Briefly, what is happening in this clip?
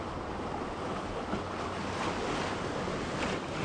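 Rushing whitewater of a river rapid around an inflatable kayak, a steady loud rush, with wind buffeting the microphone.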